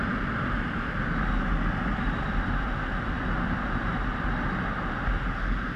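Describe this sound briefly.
Steady rush of wind over a helmet-mounted GoPro as a tandem paraglider flies, the airflow buffeting the microphone without a break.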